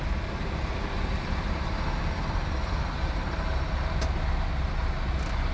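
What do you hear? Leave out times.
Semi-truck diesel engine running at low revs during slow reversing, heard from inside the cab as a steady low rumble, with a few faint clicks.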